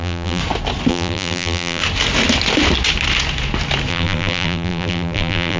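Plastic wrapping crinkling and rustling as bundles of carbon arrow shafts are handled and lifted out of a cardboard box: an irregular run of crackles, loudest about two and a half seconds in.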